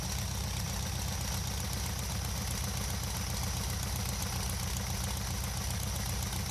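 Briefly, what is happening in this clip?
Air-cooled Volkswagen-type flat-four engine idling steadily.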